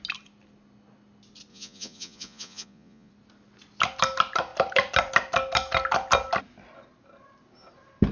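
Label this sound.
whisking eggs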